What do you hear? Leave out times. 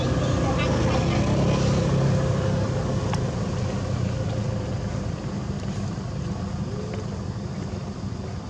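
A steady low rumbling noise, with people's voices talking at times behind it.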